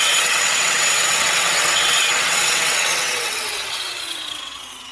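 Angle grinder with a thin cut-off disc running at full speed, touching the teeth of a chainsaw chain twice (right at the start and about two seconds in) with a short grinding hiss each time as it sharpens them. About three seconds in it is switched off and its whine falls steadily in pitch as the disc spins down.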